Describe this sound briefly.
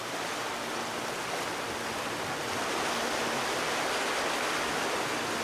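Ocean surf.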